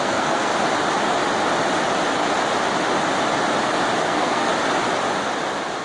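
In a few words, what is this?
waterfall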